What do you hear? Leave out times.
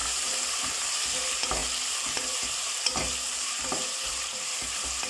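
Chopped tomatoes sizzling in hot coconut oil in a pan, with a spatula stirring and scraping through them in short clicks. The sizzle slowly fades.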